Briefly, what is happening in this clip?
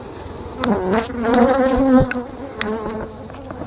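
Honey bees buzzing from an opened hive: a strong, populous winter colony, with single bees flying close past and their hums rising and falling in pitch. A few sharp clicks sound through it.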